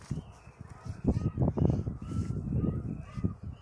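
Feet stepping and scuffing over rock and grass on a steep path, with irregular low thumps that are loudest in the middle. Short bird calls sound now and then in the background.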